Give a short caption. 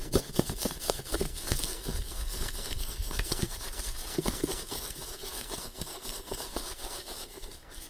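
Two whole bluegill being shaken in cornmeal breading inside a lidded plastic Tupperware container: a continuous shuffling, rubbing sound with many small knocks of the fish against the plastic.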